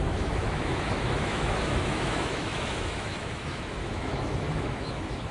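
Steady rushing noise, slowly growing fainter.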